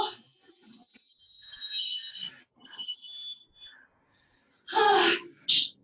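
Hard, effortful breathing of a person mid-workout: gasps and short exhales, some with a thin wheezy whistle, then a loud grunting exhale about five seconds in followed by a short hiss of breath.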